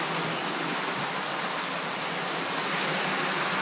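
Model Class 26 diesel locomotive running along the track, giving a steady, even noise of its motor and its wheels on the rails.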